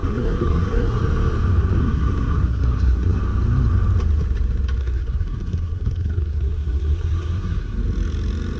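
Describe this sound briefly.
Stels Guepard 850 ATV's engine running steadily at a loud, constant level while being ridden off-road, with a deep low rumble and an occasional brief knock.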